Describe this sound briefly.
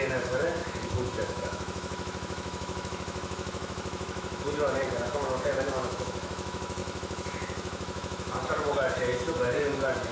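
A man speaking through a microphone and PA system in three short stretches, over a loud steady electrical hum and buzz that continues unchanged through the pauses between his phrases.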